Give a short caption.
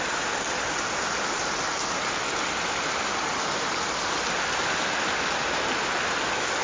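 Steady hurricane rain falling through the trees, an even hiss with faint scattered drop ticks.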